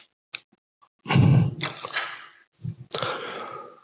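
A man sighs or breathes out audibly into a close handheld microphone, about a second in. A short click follows near the end.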